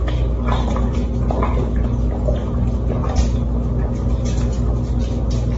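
A man gulping down a thick chocolate mass-gainer shake with ice from a plastic shaker bottle: faint swallowing and liquid sounds with small scattered clicks, over a steady low hum.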